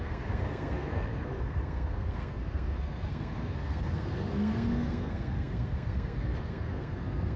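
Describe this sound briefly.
Steady rumble of passing city road traffic.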